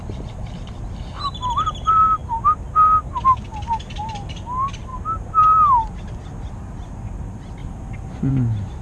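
A person whistling a short tune of clear, sliding notes for a few seconds, followed near the end by a brief low hum.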